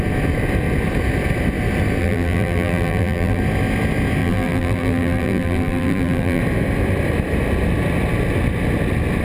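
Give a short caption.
Ducati Monster S4RS's 998 cc Testastretta V-twin running through Termignoni exhausts at a steady highway cruise, its note drifting gently up and down. Heavy wind noise on the microphone runs over it.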